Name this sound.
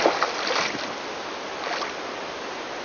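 fish splashing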